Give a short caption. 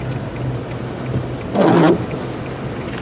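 A car driving at steady speed, its engine and road noise a low continuous hum.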